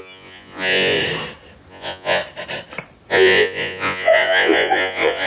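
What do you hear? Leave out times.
A person laughing breathily, in several short stretches.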